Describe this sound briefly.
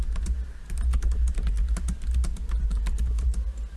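Fast touch typing on a Logitech K380 Bluetooth keyboard's round scissor-switch keys.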